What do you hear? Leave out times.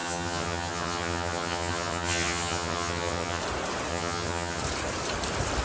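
Heavy squall rain pouring down steadily, heard from under a tarp awning, with the scattered ticks of close drops.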